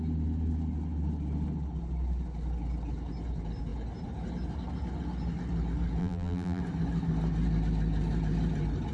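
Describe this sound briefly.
Custom 1951 Ford F1 pickup's 383 small-block stroker V8 running steadily as the truck rolls up.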